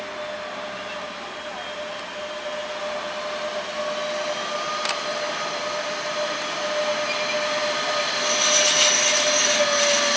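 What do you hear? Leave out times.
Electric freight train approaching and running past, growing steadily louder.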